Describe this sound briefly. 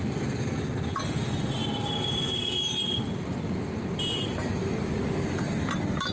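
Steel tools clinking and knocking against a removed car brake drum and hub, in scattered sharp clicks.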